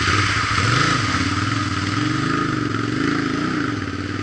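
Dual-sport motorcycle engine revving up and down several times as the bike ploughs through a deep water hole on a trail.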